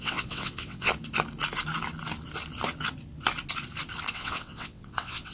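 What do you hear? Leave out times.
Metal spoon stirring a thick gel of toothpaste and peel-off mask in a plastic cup: a quick, irregular run of wet squishing and clicking sounds.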